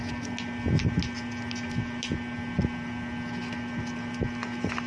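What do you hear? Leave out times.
Small scattered clicks and rustles from a plastic Kinder Joy tray and its foil lid being handled.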